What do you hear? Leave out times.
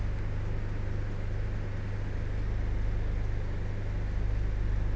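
Steady deep rumble with a hiss over it inside an air-conditioned Shatabdi Express chair car coach.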